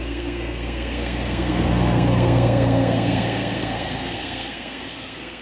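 A motor vehicle driving past, its engine and tyre noise growing to loudest about two and a half seconds in, then fading away.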